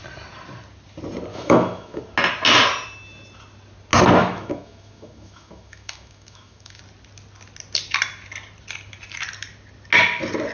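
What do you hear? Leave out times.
Eggs being cracked into a ceramic bowl.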